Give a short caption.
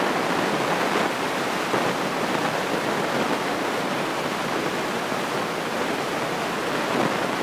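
Steady rushing noise of a small single-engine airplane's engine and propeller running, heard inside the cockpit.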